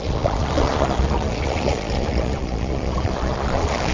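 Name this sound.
waves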